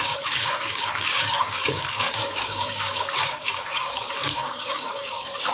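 Wooden spoon stirring dissolved jelly in a non-stick pan: faint swishing and scraping, with a few light ticks of the spoon against the pan.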